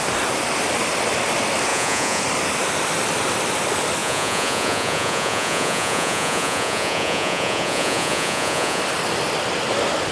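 Curug Merak waterfall pouring, a loud, steady rush of falling water, running full with rainy-season flow.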